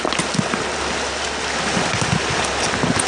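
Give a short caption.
Steady open-air background hiss with scattered light clicks and crackles.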